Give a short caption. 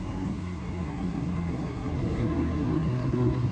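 Sydney Trains electric suburban train pulling into a station platform and slowing to a stop: a steady low hum and rumble that grows louder as the cars pass.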